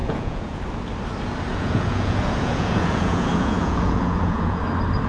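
Street traffic: a motor vehicle's engine running close by over a steady rush of road noise, getting louder about two seconds in.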